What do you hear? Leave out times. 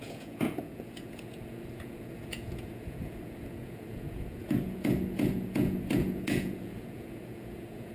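Hammer striking a chisel held against a CV axle nut, staking the nut's collar into the notch in the axle shaft.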